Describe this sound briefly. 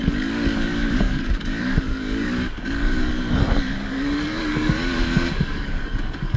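Enduro dirt bike engine revving up and down continuously as it is ridden over rough ground, with frequent knocks and clatter from the bike.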